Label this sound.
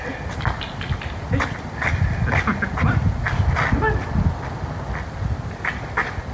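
ambience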